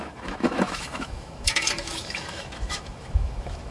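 Live blue crabs being handled and cleaned by hand, their top shells pulled off. Shells click, crackle and scrape with wet squishing, and there are a couple of dull knocks near the end.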